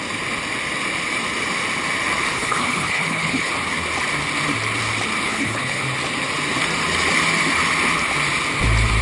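Whitewater rapid rushing and splashing around a kayak as it runs down through the rapid, steady and slightly louder near the end.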